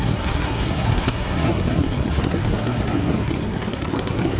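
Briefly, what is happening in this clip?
Allis-Chalmers WD45 tractor engine running steadily, with small rises and falls in level as the tractor is driven.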